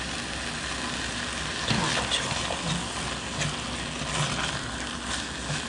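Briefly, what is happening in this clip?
Onions, leek and doenjang–gochujang paste sizzling as they stir-fry in an earthenware ttukbaegi, with a wooden spatula scraping and stirring through them.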